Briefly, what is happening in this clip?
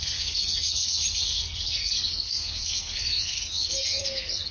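Several small songbirds singing and chirping together, a continuous high twittering chorus.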